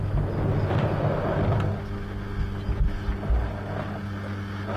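Model train motor running with a steady low hum as a OO gauge Class 143 Pacer two-car unit crawls over pointwork, with a few sharp wheel clicks over rail joints and frogs.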